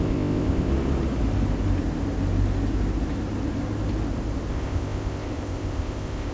Berlin: Vermessungspunkt Maybachufer / Bürknerstraße - Klangvermessung Kreuzkölln ::: 16.12.2010 ::: 01:23
Berlin, Germany, 16 December 2010